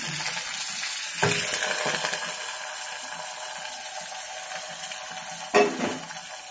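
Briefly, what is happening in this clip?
Mustard seeds, garlic, onion and curry leaves sizzling in hot oil in a pan as a tempering (popu), with two short knocks.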